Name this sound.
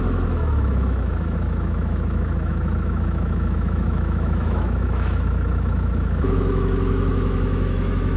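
telehandler engine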